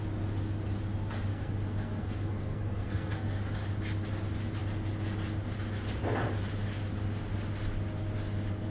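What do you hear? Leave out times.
Steady low machine hum of supermarket refrigeration and ventilation, with a fainter constant higher tone and scattered light clicks and knocks.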